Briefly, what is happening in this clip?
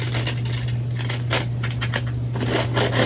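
Scissors cutting paper: a long, faint run of small snips and rustles of the sheet as a drawn shape is cut out.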